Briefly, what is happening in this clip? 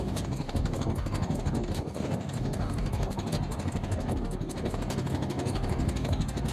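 Small fishing boat's engine running steadily while the boat is under way, with the rush of water and wind over it.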